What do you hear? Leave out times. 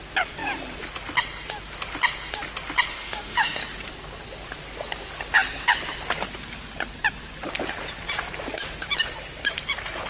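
Eurasian coot calls, as used in a recording played to lure coots at night.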